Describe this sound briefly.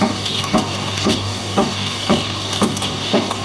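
Breville Barista Express steam wand hissing steadily in a pitcher of non-dairy milk as the milk is steamed.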